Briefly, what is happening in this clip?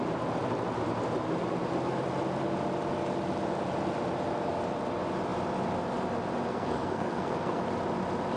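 Motorboat engine running steadily under way, an even hum with the rush of water from the hull and bow wave.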